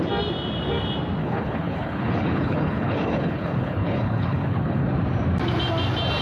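Steady street-traffic noise with a vehicle horn tooting faintly in the first second.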